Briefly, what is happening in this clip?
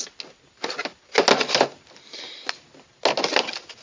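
Cardboard-and-plastic blister packs of toy figures being handled and set down.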